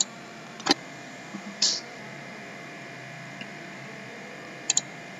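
Computer mouse clicks: a quick double click at the start, a single click about a second in, and another quick double click near the end, over a steady faint electrical hum.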